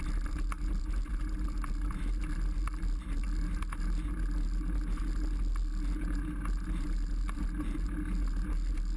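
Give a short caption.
Steady loud rumble and rattle of riding a dirt trail, picked up by a GoPro HD2 mounted at the saddle.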